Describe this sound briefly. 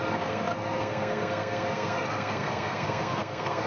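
M1 Abrams tank rolling past at close range: its gas-turbine engine whines steadily over the clatter of its steel tracks.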